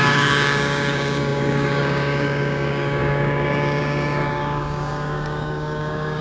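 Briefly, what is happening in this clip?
Microlight trike's engine and propeller passing low and flying away, the steady engine note slowly fading and sinking slightly in pitch.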